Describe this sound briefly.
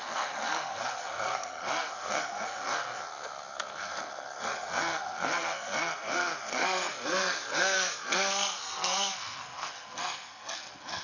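1:10 scale RC car's motor revving in quick throttle blips.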